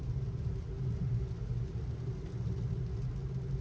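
Steady low rumble of a car heard from inside the cabin while driving on a wet road: engine and tyre noise. It cuts off abruptly just before the end.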